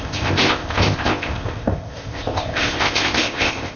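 Gift wrapping paper and a small cardboard box rustling and crackling as presents are unwrapped, with irregular short clicks and crinkles.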